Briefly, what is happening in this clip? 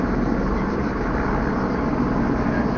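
Car engine running with a steady low hum and road and cabin noise, heard from inside the car.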